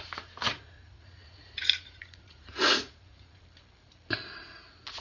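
Paper and cardstock being handled while mail is unpacked: a few scattered soft rustles and taps, with a longer rustle about three seconds in.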